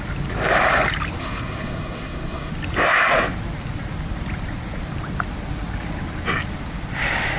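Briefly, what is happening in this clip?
Water buffalo bathing in a pond, with a dozen or so short splashes of water.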